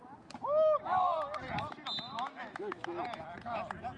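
Several people shouting and yelling at once in excited bursts, loudest about a second in. Several sharp smacks are mixed in.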